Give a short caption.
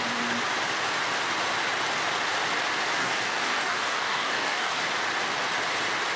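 Heavy rain falling, a loud steady hiss.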